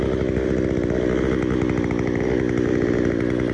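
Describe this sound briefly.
Gas chainsaw cutting into a standing tree trunk at full throttle.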